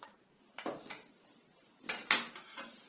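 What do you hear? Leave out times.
Metal bench scraper chopping down through soft dough onto a hard tabletop: a series of short knocks and scrapes.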